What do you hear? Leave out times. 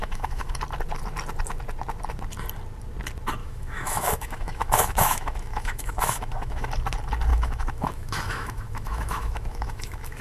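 Close-miked eating of malatang: noodles slurped in several loud bursts, with wet chewing in between.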